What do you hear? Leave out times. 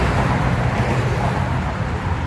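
Road traffic: a vehicle engine's steady low hum over a haze of road noise, its pitch shifting slightly a couple of times.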